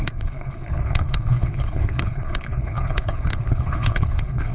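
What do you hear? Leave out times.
Riding fast along a bumpy dirt track: a steady low rumble of wind buffeting and motion, with frequent sharp clicks and rattles as the mount jolts over the ruts.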